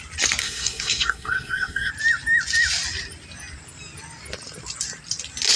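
A bird calling faintly: a run of about eight short rising whistled notes, a few a second, each a little higher than the last. A sharp click near the end is the loudest sound.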